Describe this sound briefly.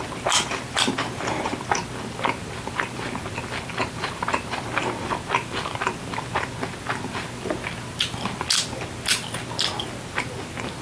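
Close-up, quiet chewing and biting of battered sweet-and-sour fried pork, with scattered sharp crunchy clicks at irregular intervals.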